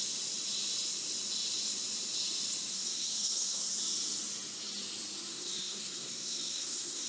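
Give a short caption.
Vacuum windshield-wiper motor converted into a small stationary steam engine, running with a loud, steady hiss of its working steam or air.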